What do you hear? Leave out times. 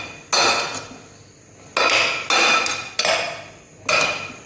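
Serving utensils clinking against a bowl as a salad is tossed: repeated sharp clinks that ring briefly, coming in quick clusters of two to four with short pauses between.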